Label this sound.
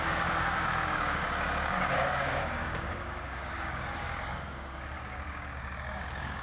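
tractor engine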